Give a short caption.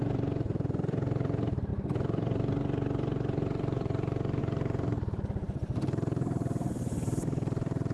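Mini bike's small engine running steadily as the bike is ridden, its pitch drifting up and down with the throttle.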